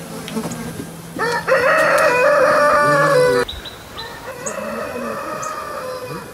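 A rooster crowing: one loud crow that rises in about one and a half seconds in and is cut off suddenly, then a second, fainter crow.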